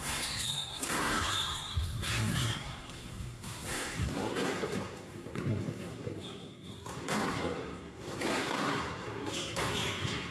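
Squash ball hit by racquets and striking the court walls during a rally, with sneakers squeaking on the court floor between the hits.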